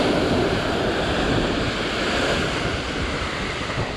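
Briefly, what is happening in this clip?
Heavy ocean surf breaking and washing over sea rocks, with wind buffeting the microphone.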